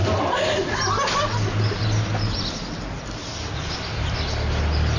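People laughing for the first second and a half or so, then a quieter stretch with a low steady hum.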